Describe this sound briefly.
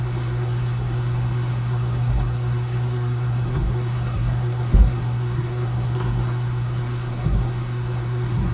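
Steady low electrical hum from the recording setup, with a few soft computer-mouse clicks and low knocks scattered through it as pen-tool anchor points are placed.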